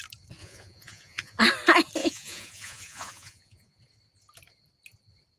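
Water splashing and dripping as a banana bract is dipped into a small spring hole and lifted out full to drink from. There is a brief vocal sound about one and a half seconds in, followed by a second or so of trickling.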